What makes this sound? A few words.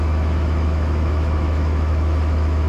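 engine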